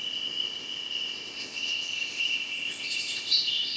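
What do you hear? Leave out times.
A bird singing.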